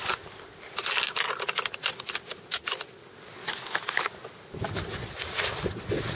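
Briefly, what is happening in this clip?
Handling noise of a rifle, its sling and cold-weather clothing.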